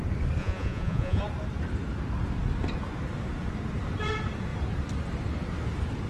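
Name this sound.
traffic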